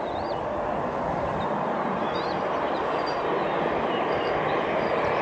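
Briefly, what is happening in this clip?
Bombardier CRJ-900 jet on final approach with gear down.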